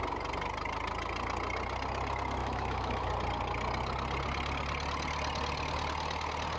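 The four-cylinder engine of a homemade 1927 Ford Model T tractor, running steadily as it pulls a plow through the soil.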